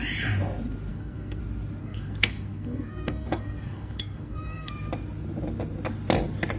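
Scattered sharp clicks and knocks of a small metal XY slide table being handled and set on a tiled floor, the loudest about six seconds in. A few short high-pitched calls sound in the background, one right at the start.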